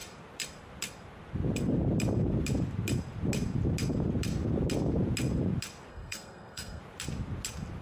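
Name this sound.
hammer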